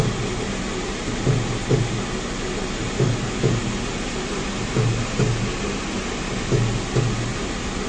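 Dhol drum played in a steady rhythm of deep beats, mostly in pairs about every second and a half, muffled through the closed windows of a car. A low steady cabin hum runs underneath.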